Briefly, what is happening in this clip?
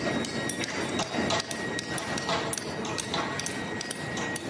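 Metal being struck again and again.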